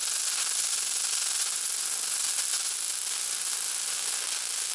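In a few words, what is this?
welding arc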